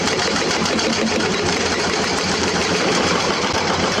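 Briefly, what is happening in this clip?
Diesel excavator engines running, with the fast, steady clatter of a hydraulic rock breaker on a Komatsu PC200 hammering limestone.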